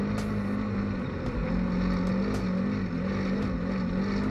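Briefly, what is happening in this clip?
Polaris RZR 900 side-by-side's twin-cylinder engine running under load, its pitch repeatedly rising and falling as the throttle is worked.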